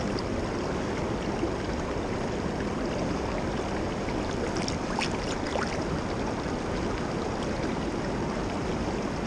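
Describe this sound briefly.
Shallow river water running steadily over rocks.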